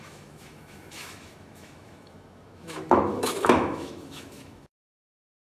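Heavy steel shear tool being set down on the steel loading platform of a universal testing machine: faint handling and scraping, then two loud metal clanks about half a second apart, before the sound cuts off suddenly.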